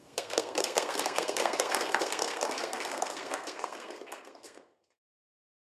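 Audience applauding, starting about half a second in and cutting off abruptly about five seconds in.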